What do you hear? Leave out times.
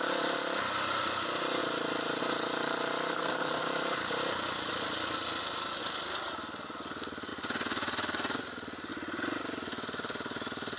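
Dirt bike engine running under way, its pitch rising and falling as the throttle opens and closes.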